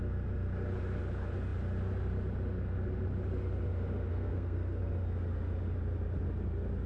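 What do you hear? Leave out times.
ATV engine running steadily while riding along a gravel forest track.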